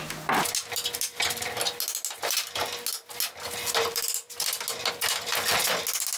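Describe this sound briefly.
Old wooden fence boards being pried and knocked apart with a flat pry bar and hammer: many sharp knocks and clatters of metal on weathered wood as the nailed boards are worked loose.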